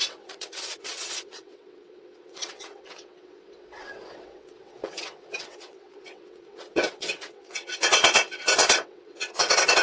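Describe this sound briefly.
Steel scroll pieces and flat bar clinking and scraping against the welded grill frame on a concrete floor as they are set in place, with clusters of rapid clattering, over a steady hum.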